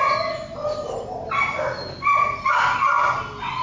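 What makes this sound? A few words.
dogs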